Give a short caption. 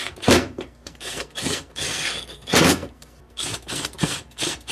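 Cordless drill driver running in short bursts as screws are driven into a refrigerator's plastic evaporator cover, among many small clicks.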